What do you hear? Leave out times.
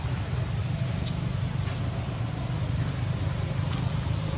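Steady low rumble of background road traffic.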